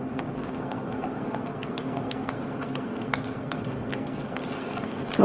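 Wire whisk stirring a runny condensed-milk and butter mixture in a glazed ceramic bowl, with light, irregular clicks of the wires against the bowl.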